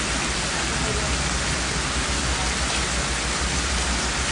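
Pieces of pork sizzling steadily in oil and juices in a frying pan, an even crackling hiss of frying.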